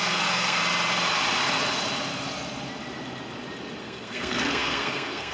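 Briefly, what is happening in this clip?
A 2003 Chevrolet Avalanche's 5.3-litre V8 running at idle, heard close up with a steady high whine over the engine.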